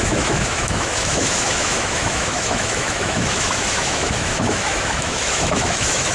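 Wind blowing on the microphone over choppy open water, with small waves knocking against the boat's hull a few times.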